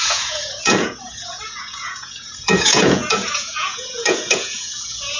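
Metal spoon knocking and scraping against a metal cooking pan while stirring: a sharp clink about a second in, a cluster of knocks around three seconds, and two more near the end.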